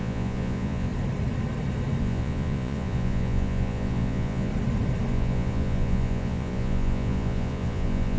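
A stopped car idling: a steady low engine rumble with no revving.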